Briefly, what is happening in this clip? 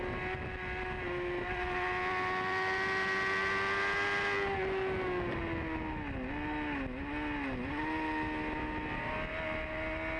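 Honda CBR600RR race bike's inline-four engine at high revs, heard onboard from the tail. Its pitch climbs steadily through the gears with brief dips at the shifts.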